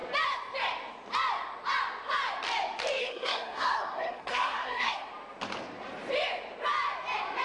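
Cheerleading squad shouting a cheer together, with a sharp thump landing about once a second.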